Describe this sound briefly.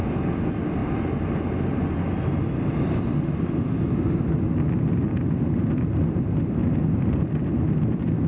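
A Boeing 747's four jet engines at take-off thrust, heard from inside the cabin during the take-off roll.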